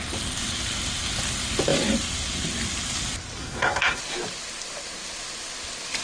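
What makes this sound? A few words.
frying food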